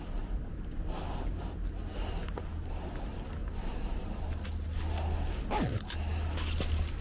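Black plastic garbage bag rustling and crinkling as it is opened and its mouth pulled back, with a few sharp crackles, over a steady low rumble.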